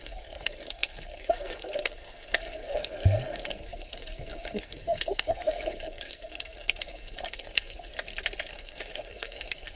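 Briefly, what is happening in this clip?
Underwater reef ambience heard through a GoPro's waterproof housing.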